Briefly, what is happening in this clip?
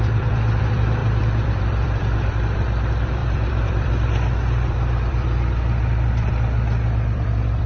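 Bulldozer's diesel engine running steadily under work, a deep continuous drone.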